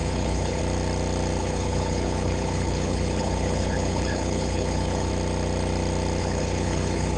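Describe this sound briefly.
Brush truck's pump engine running steadily under the hiss of a hose stream spraying water.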